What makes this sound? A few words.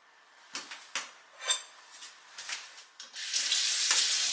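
water tap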